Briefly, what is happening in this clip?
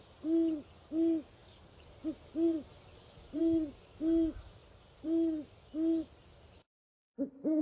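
Owl hooting: short low hoots in pairs and small groups over a steady hiss.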